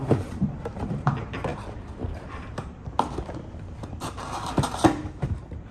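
Cardboard trading-card boxes being torn and pulled open by hand: rustling and ripping of cardboard with scattered taps and clicks, loudest about four and a half seconds in.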